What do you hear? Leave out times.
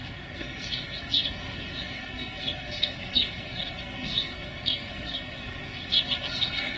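Birds chirping over a faint steady hum.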